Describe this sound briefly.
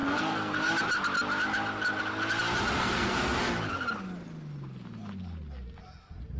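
Turbocharged BMW E30 Touring's M20B25 straight-six held at high revs in a burnout, the rear tyres squealing steadily as the revs rise and fall.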